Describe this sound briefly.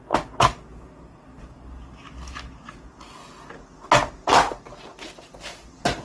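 Sharp plastic clicks and knocks from a clear plastic parts organizer box being opened and handled while a TO-220 MOSFET is taken out of it.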